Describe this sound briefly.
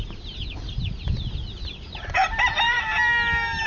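Rooster crowing.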